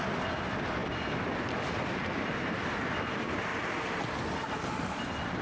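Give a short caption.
Steady rumble of road traffic and wind on the microphone, with a distant NJ Transit ALP-45DP-led train approaching slowly.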